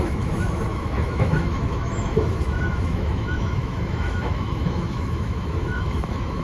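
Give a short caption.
Interior running noise of an SMRT C151C metro train between stations: a steady low rumble of wheels on the track, with a faint whine coming and going and a few short clunks.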